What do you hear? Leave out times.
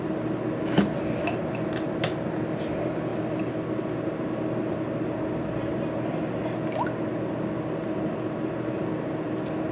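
Steady background hum with a few short clicks from a finger tapping through a smartphone's touchscreen menus.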